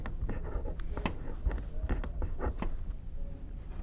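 Scattered light clicks and taps at an irregular pace, then a pen writing on paper near the end.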